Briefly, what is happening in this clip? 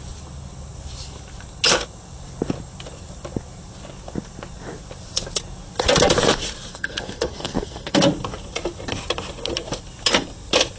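Scattered metallic clicks and clinks from a socket wrench with an extension and a 14 mm socket working the alternator's top mounting bolt.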